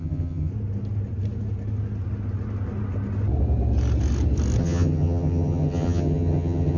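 Dirt modified race car engines running steadily with a low rumble that gets louder about three and a half seconds in. Short bursts of hiss come several times in the second half.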